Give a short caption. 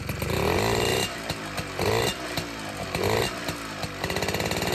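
Yamaha Champ LC50's two-stroke single, bored out to 60cc and fitted with a PW50 carburettor and 90 main jet, idling steadily.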